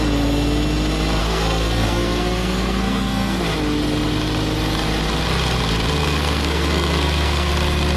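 Nissan Skyline GT-R R33's twin-turbo straight-six at full throttle, heard from inside the cabin. It climbs steadily in pitch, and the pitch drops at each upshift, once right at the start and again about three seconds in.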